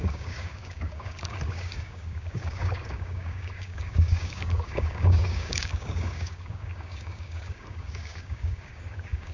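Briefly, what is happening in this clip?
Choppy waves splashing against and over a sea kayak's bow, with wind buffeting the microphone as a constant low rumble.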